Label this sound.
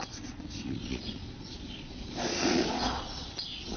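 click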